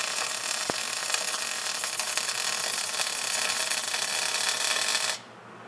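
Electric arc welding on a steel roll-cage tube joint: the arc's steady crackle and sizzle, stopping abruptly about five and a half seconds in as the weld is broken off.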